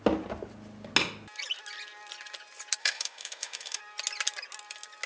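Plastic clicks and knocks as a Roomba robot vacuum is handled and turned on a wooden floor, then many small sharp ticks and clinks of a screwdriver working the screws on its underside, over a faint steady hum.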